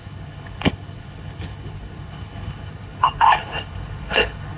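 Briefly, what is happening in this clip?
Small clicks and taps of the stainless steel and plastic parts of a Porlex Mini hand coffee grinder being fitted back together.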